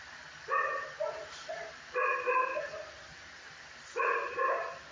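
Dog barking in a run of short barks in several bursts, the loudest clusters about two and four seconds in.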